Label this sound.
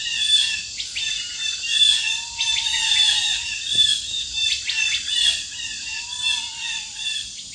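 birds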